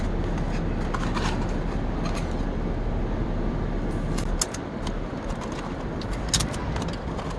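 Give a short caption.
Small handling sounds of cardboard and adhesive tape.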